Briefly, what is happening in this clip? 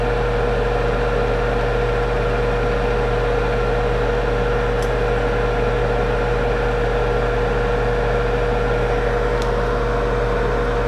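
Steady electrical hum with hiss: a constant tone and a low mains buzz, broken by a few faint ticks.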